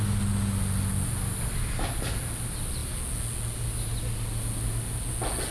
In the square, traffic sound, Far from the woodworking sound